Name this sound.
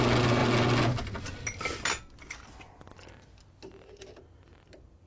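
lathe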